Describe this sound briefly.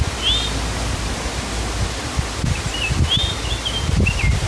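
Wind buffeting the microphone in low, irregular gusts.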